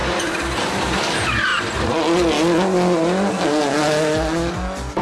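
Subaru Impreza WRC's turbocharged flat-four rally engine revving hard, its pitch rising and falling with throttle and gear changes through corners. There is a brief squeal of tyres about one and a half seconds in, and the sound breaks off abruptly near the end as it cuts to another pass of the car.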